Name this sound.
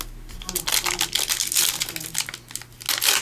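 foil wrapper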